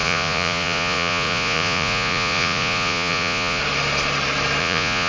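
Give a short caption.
Diesel engine of an ISEKI TJV tractor running steadily under load as it tills with a rear rotary, heard from inside the closed cab as a constant hum.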